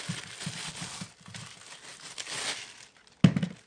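Clear plastic wrapping crinkling as it is pulled off an electric pencil sharpener, in irregular rustles, with a single thump near the end.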